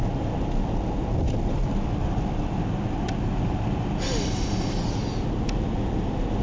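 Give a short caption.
Steady road and engine rumble inside a moving car's cabin, with a few louder knocks along the way.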